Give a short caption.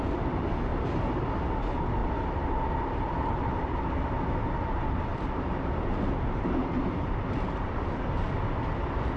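Bucharest metro train heard from inside the car while running through the tunnel: a steady loud rumble of wheels on rails.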